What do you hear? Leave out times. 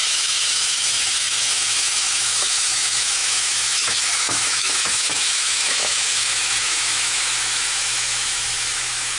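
Chicken pieces sizzling in a hot pot as they are laid in, a steady hiss.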